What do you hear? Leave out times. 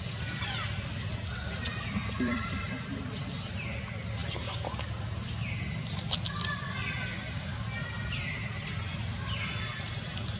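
Outdoor ambience with a bird repeatedly calling in short chirps that fall steeply in pitch, over a steady high-pitched whine.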